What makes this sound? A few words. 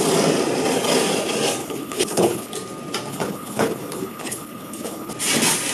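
cardboard box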